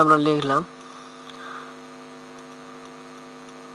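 Steady electrical mains hum in the recording, a constant low drone, after a man's voice stops about a second in.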